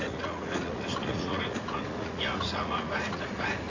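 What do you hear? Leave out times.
City bus engine running with a steady low drone, heard from inside the bus as it moves slowly, with indistinct speech over it.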